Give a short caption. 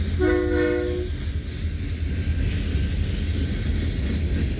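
Lake State Railway freight train with two diesel locomotives passing: a steady low rumble of engines and wheels on rail.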